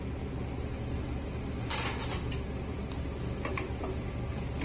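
A flat spatula clattering and scraping in a non-stick kadai of hot mustard oil with whole spices and dried red chillies. There is a short clatter about two seconds in and lighter knocks near the end, over a steady low hum.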